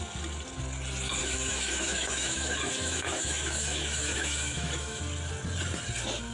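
Chopped tomatoes and spices sizzling in hot oil in a pressure cooker while a metal spoon stirs them, scraping and clicking against the pot, with a burst of scrapes near the end.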